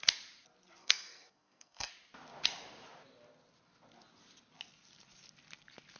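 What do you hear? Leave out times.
Kitchen scissors snipping through a raw squab's feet and bones.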